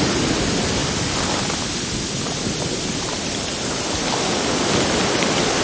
ile de Ré, edge of beach, bag and surf, stones roll under water.
The sea is relatively powerful, I am in the water, the boom above the waves.